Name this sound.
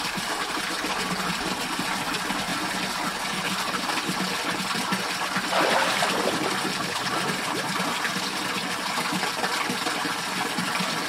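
stream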